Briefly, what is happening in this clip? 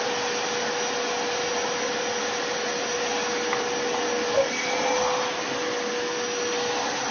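A Kärcher WD1 wet-and-dry vacuum cleaner running steadily with a high whine.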